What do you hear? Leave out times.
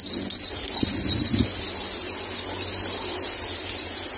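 Common myna nestlings begging with a steady stream of thin, high chirps.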